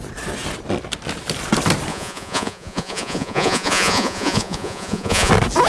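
Styrofoam-packed, plastic-wrapped large-format printer being slid across a wooden pallet: continuous scraping, rustling and crackling of foam and wrap against the wood, growing louder, with a heavier bump near the end.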